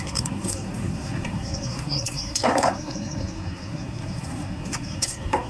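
Small metal clicks and taps of tools and wiring being handled while a burnt wire is removed from an air-conditioner's contactor, with a louder clatter about two and a half seconds in, over a steady low hum.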